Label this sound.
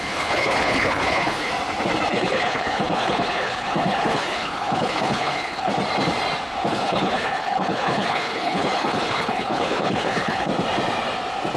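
freight train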